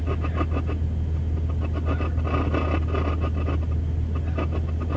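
Off-road truck engine idling as a steady low hum, heard from inside the cab. Patches of crackly higher noise come over it at the start, in the middle and near the end.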